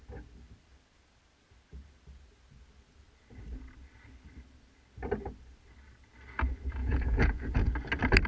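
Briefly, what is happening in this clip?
Wind rumbling over a GoPro mounted at the top of a sailing kayak's mast, with irregular knocks and clicks from the rig.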